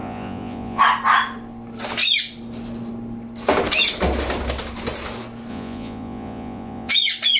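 Clogs and socked feet shuffling on a woven mat and tile floor: a few short scuffs and rustles, with a longer scraping shuffle and a dull knock about three and a half seconds in, as the feet slip out of the clogs. A faint steady hum runs underneath.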